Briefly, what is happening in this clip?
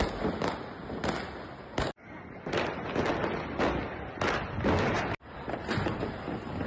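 Firecrackers and fireworks going off in rapid, overlapping bangs and pops.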